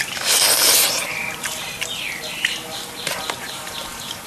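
A man eating curried duck by hand: a loud sucking slurp at the meat about half a second in, then chewing with a couple of sharp lip smacks a little past three seconds. Birds chirp in the background in a run of short falling calls.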